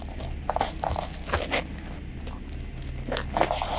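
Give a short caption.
Cotton swabs rubbing and scratching inside both silicone ears of a binaural ASMR microphone, heard close up as many quick, irregular scratching strokes.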